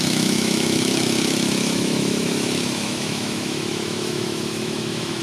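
A motor vehicle engine running steadily, easing off slightly about halfway through.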